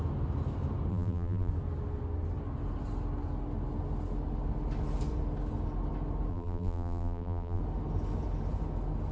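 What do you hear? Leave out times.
Route bus driving, heard inside the cabin: a steady low rumble of engine and road noise with a faint whine that shifts in pitch, and a few light rattles.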